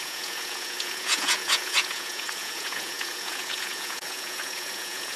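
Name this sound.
rain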